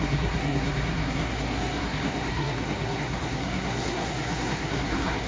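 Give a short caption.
Large vehicle engine idling steadily, a low even hum.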